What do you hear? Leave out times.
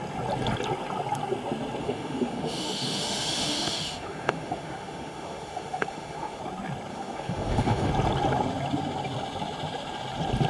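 A scuba diver breathing through a regulator, heard faint and muffled through an underwater camera housing.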